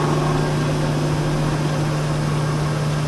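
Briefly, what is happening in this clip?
N scale model locomotives running on track.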